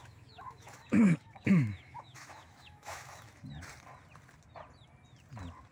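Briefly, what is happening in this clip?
Chickens clucking.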